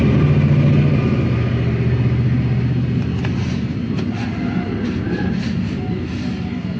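A motor vehicle's engine running with a low rumble that fades gradually over the seconds, as if moving away. Faint rustling of paper being rolled in the second half.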